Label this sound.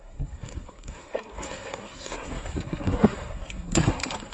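water splashing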